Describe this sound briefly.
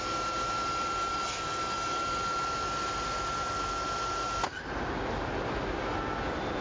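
Festool TKS 80 table saw running with a steady high whine.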